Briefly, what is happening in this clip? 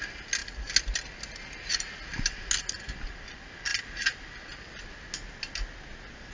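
Metal carabiners and zipline harness hardware clinking and jangling in scattered, irregular clicks.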